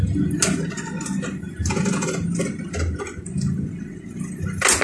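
Hamsters moving and feeding in wood-shaving bedding in a plastic tub: scattered small ticks, clicks and rustles, with one louder sharp knock near the end.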